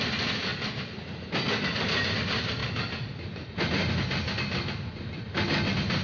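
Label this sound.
freight train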